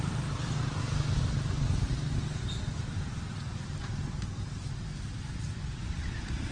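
Motorbikes and scooters passing on the road, a steady low engine rumble.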